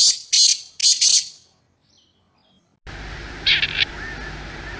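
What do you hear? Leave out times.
Partridge calls.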